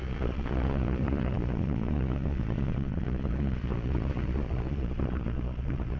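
Wind buffeting the microphone of a motorcycle rider's action camera, with the KTM 390 Adventure's single-cylinder engine running underneath as the bike is ridden.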